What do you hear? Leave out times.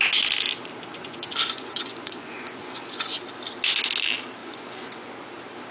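Small hard plastic Lego pieces clicking and rattling as they are handled and pressed onto a toy vehicle.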